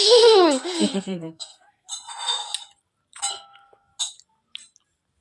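A toddler's high voice in one loud drawn-out call that falls in pitch over about a second and a half, followed by scattered soft clicks and rustles from her eating.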